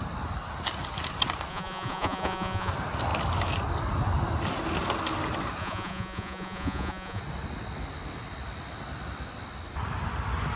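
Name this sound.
rasping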